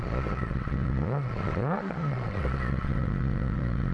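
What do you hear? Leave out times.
2007 Suzuki GSX-R 600's inline-four idling through a newly fitted Competition Werkes GP exhaust, on its first startup with the new pipe.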